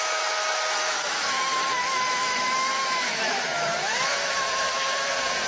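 Stihl MSA 220 C battery chainsaw, faint, running with a steady electric whine and starting to cut into stacked 4x4 lumber about a second in. The whine sags in pitch under the load, dips deepest about four seconds in, then picks back up.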